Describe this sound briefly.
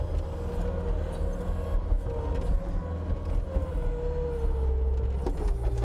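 Bobcat T320 track loader's diesel engine running at high revs under load as the bucket digs into dirt and lifts, its pitch dipping and recovering slightly.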